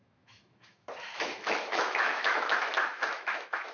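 Audience applauding after a talk. A couple of scattered claps come first, then full applause breaks out about a second in.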